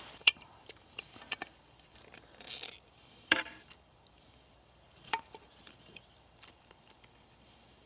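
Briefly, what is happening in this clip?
Wooden spoon knocking against metal cookware as gravy is spooned over a stew: a handful of scattered sharp taps and clinks.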